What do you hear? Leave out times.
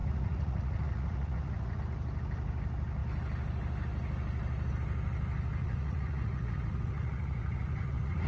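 Turbo-diesel engine of a Chevrolet pickup idling with its exhaust clamped into an inflatable pool float.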